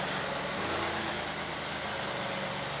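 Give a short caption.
Engine running steadily, its pitch stepping up and down now and then.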